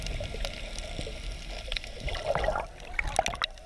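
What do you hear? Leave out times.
Underwater sound picked up through a waterproof action-camera housing: muffled water rushing and gurgling over a steady hum, swelling and fading as the swimmer moves.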